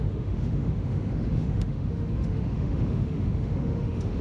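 Steady low rumble of a jet airliner's cabin on approach: engine and airflow noise heard from inside the cabin, with a faint steady hum running under it.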